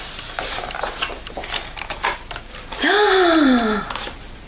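Paper pages of a picture book being handled and turned, with light rustles and taps, then about three seconds in a drawn-out woman's "ooh" of surprise, rising then falling in pitch, the loudest sound.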